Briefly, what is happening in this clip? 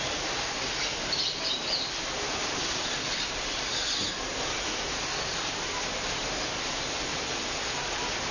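Steady rushing noise of falling water, like a waterfall in the exhibit.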